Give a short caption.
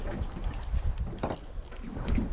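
Steady low rumble of wind and sea on an open fishing boat, with scattered sharp clicks and knocks.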